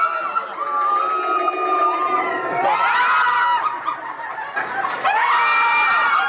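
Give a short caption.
A group of riders screaming together on a free-fall elevator drop ride, many long overlapping screams rising and falling in pitch.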